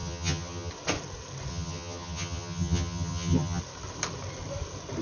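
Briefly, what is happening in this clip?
Pot of sweet potato leaves simmering on the fire.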